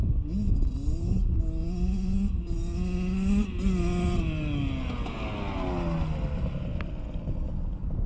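Kawasaki KX60 dirt bike's small two-stroke single-cylinder engine revving up and down as it approaches. Its note drops in pitch as it passes about four and a half seconds in, then fades as it rides away.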